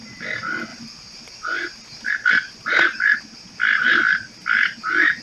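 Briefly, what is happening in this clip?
Eurasian wryneck singing.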